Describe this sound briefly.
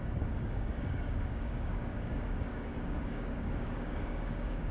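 A 1998 Mercedes-Benz Sprinter motorhome's engine running steadily.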